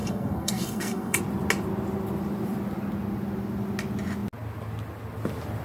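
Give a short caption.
A metal utensil clinking and scraping against a frying pan set over a charcoal brazier as food is stirred, with a dozen or so sharp clinks.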